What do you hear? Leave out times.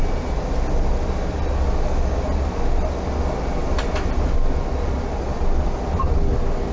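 Cabin noise of a single-engine turboprop, a Cessna Grand Caravan, on final approach and landing: a steady drone of engine and propeller over a rush of air.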